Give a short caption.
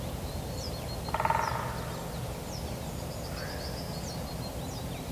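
Small birds chirping and calling quietly, with short high notes scattered throughout.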